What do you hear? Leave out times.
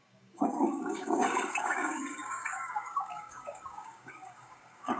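A toilet flushing.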